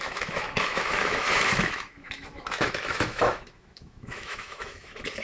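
Cardboard shipping box being opened by hand: flaps scraping and the white wrapping inside rustling and crinkling, a long rustle about half a second in and shorter crackly rustles in the middle and near the end.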